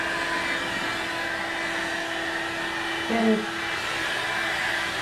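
Hot-air brush (a blow-dryer built into a round brush) running on its low setting, a steady rush of air with a constant hum underneath.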